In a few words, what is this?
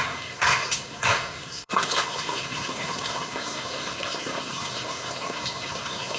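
knocks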